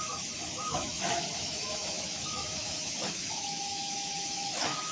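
Pouch cell assembly machinery running: a steady hiss with a few sharp clicks, the last and loudest near the end. Short faint steady tones come and go, and one steady tone holds for just over a second past the middle.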